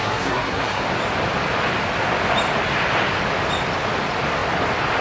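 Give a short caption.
Steady, even rush of Senpiro Falls, a tall waterfall falling down a granite cliff.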